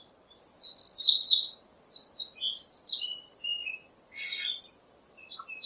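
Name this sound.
songbird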